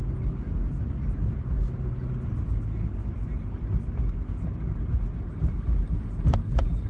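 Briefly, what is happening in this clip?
Car cabin noise while driving: a steady low engine and road rumble whose pitch shifts a few times, with scattered short clicks and knocks.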